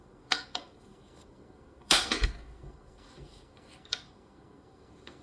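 Long-handled wrench working loose the Torx 55 plug on the front of a Volvo B5254T exhaust VVT unit: a few sharp metallic clicks and knocks, the loudest a crack with a low thump about two seconds in.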